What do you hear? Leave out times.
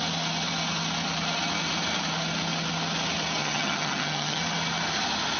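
Cessna Citation X's twin rear-mounted Rolls-Royce AE 3007C turbofans running steadily at low power as the jet sits on the runway: a loud, even rush of jet noise with a steady low hum and a fainter whine.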